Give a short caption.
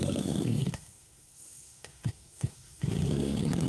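Small two-stroke brush cutter engine, a Mitsubishi TL26, running steadily at idle.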